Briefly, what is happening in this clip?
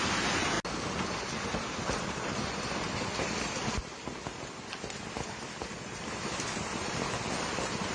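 Heavy hail and rain pelting the ground and surfaces: a loud, dense hiss of countless impacts.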